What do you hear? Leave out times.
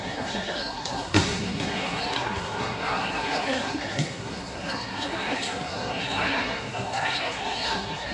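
Volleyball rally.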